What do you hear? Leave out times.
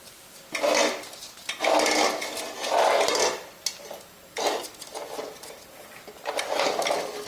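Red plastic pet water bottle and its metal stand clattering and scraping on a wooden floor as it is knocked about and set upright, in several loud bouts.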